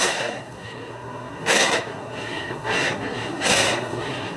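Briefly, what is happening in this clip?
A person breathing hard through a set of dumbbell push presses.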